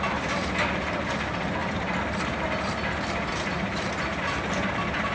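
Steady machinery drone in a ship dry dock, with irregular metallic clicks and clanks over it.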